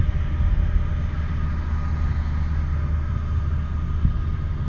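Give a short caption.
Light single-engine propeller airplane passing low overhead: the engine-and-propeller drone swells and falls in pitch as it goes by.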